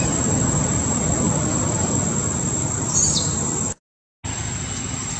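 Steady outdoor background rumble with a constant high-pitched insect drone over it and one short bird chirp about three seconds in. The sound cuts out completely for half a second near the middle, then resumes.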